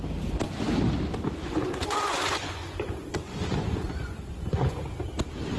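Fireworks going off overhead: several sharp bangs of aerial bursts, the loudest under half a second in, with a short hissing rush about one and a half seconds in.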